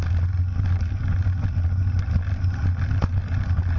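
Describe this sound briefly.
Steady low rumble of wind and ride noise on a bike-mounted action camera as a mountain bike rolls down a loose gravel track, with many small knocks and rattles from the tyres and frame over the stones.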